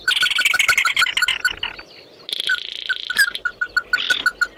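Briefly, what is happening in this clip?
Bird calls: series of short, sharp repeated notes, some runs fast and trill-like.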